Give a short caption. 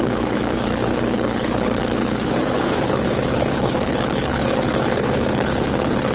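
Diamond DA20 Eclipse's four-cylinder Continental engine and propeller running steadily, loud from inside the cockpit.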